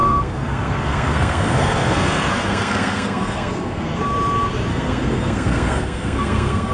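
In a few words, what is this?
reversing alarm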